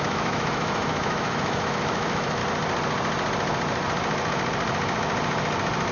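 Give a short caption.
A Lejia multi-head embroidery machine with over a hundred heads running at speed: a dense, steady clatter of many needle bars over a low machine hum.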